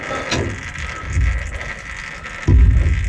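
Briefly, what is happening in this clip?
Scattered metallic clicks and knocks as a differential carrier is worked loose from a GM 10-bolt axle housing by hand and pry bar.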